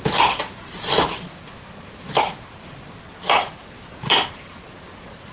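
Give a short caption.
Kitchen knife chopping food on a cutting board.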